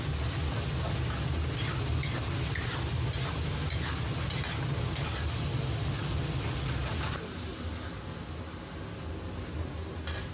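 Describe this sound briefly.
Minced meat sizzling in a wok while a metal spatula stirs and scrapes it, with short clicks of the spatula against the pan.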